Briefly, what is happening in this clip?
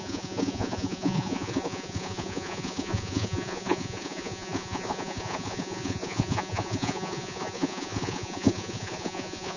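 Herd of black pigs eating wet feed from a long wooden trough: continuous slurping, smacking and chomping with many small clicks, steady throughout.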